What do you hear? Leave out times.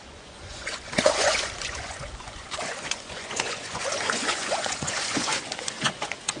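A large wels catfish being hauled out of the water onto a wet unhooking mat: water splashing and dripping as its tail kicks.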